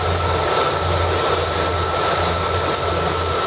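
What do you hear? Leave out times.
Motorboat engine running steadily underway, a constant drone with a thin steady whine over it, and wind on the microphone.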